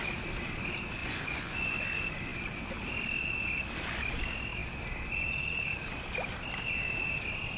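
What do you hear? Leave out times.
A night insect chirping.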